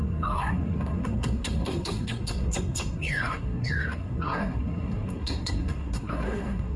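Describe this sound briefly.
Newborn macaque giving about six short squeals, each falling steeply in pitch, among a run of sharp clicks.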